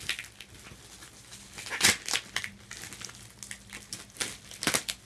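Clear plastic wrapping around a CD crinkling as it is handled, in scattered crackles, the loudest about two seconds in and again near the end.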